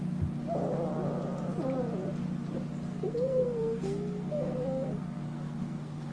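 Four-week-old English Golden Retriever puppies whining: high, wavering cries, a long one about half a second in, then two shorter ones, over a steady low hum.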